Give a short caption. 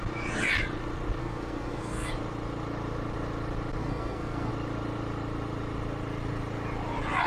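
A motorbike's engine running at a steady cruising speed, with road and wind noise and a few brief rushes of noise.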